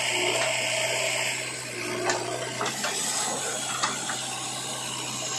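JCB 3DX backhoe loader's diesel engine running steadily as it works. Scattered clicks and knocks come from about one and a half seconds in, from the bucket clanking and earth dropping.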